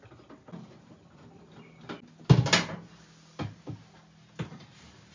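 Front cover of a wall-mounted gas water heater being worked loose and lifted off, giving several knocks and clatters of the casing. The loudest knock comes about two seconds in.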